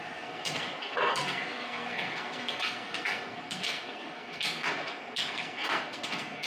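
Metal cookware clanking: a utensil knocking against a pan on a gas stove while stirring, in a series of sharp clanks, the loudest a little over half a second in with a brief ring.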